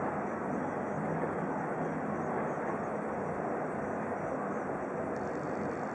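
Steady outdoor city background noise: an even, continuous hum of distant traffic and street din with no distinct events.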